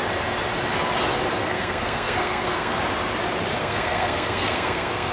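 Steady machinery noise of an automated car-body production line with industrial robot arms at work: a constant hum under an even rushing din, with a few faint clicks.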